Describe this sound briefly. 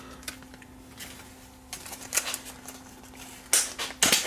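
Small parts and tools handled on a workbench: scattered clicks, taps and light rattles in several clusters, over a faint steady hum.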